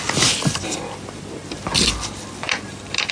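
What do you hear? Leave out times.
Plastic air filter housing being fitted onto a pocket bike's carburettor and screwed down with a small socket driver: scattered light clicks, scrapes and rattles of plastic and metal.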